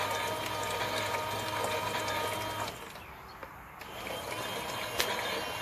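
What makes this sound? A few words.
toy washing machine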